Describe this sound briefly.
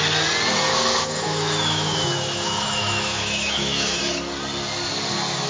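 A power tool running under load, a loud continuous rasping with whining tones that slide down in pitch.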